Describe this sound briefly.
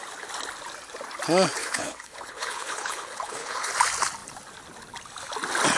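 Irregular sloshing and splashing of water as someone moves through it.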